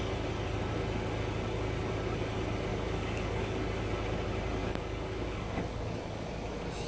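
A steady low mechanical hum with a constant pitch, like an engine idling. A short high chirp comes at the start and again near the end.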